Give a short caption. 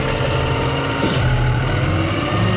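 Heavy engine of a bale squeeze loading three-tie hay bales, running steadily.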